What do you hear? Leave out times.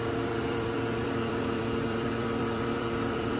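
A 1997 Mazak FF-510 horizontal machining center running under power: a steady mechanical hum made of several held tones.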